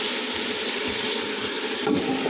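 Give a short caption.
Chicken pieces sizzling and frying with onions in an aluminium pot, stirred with a wooden spoon that knocks and scrapes against the pot now and then.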